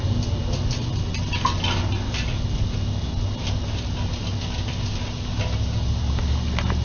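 A raccoon's paws dabbling in a shallow metal tub of water, with scattered light clicks and clinks against the metal, over a steady low hum.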